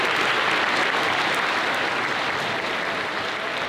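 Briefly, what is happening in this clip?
A large audience of students applauding steadily, a dense continuous clapping.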